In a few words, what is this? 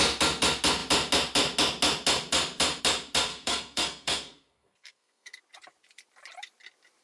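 hammer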